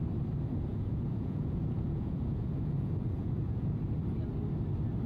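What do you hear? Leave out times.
Steady low-pitched cabin noise of a jet airliner on approach to landing, the hum of its engines and the rush of air around the fuselage, heard from inside the cabin.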